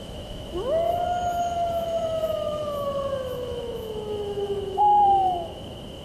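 Wolf howl: one long howl that rises quickly and then slowly sinks in pitch for several seconds, followed near the end by a shorter, higher and louder howl that falls away. A steady high-pitched tone runs underneath.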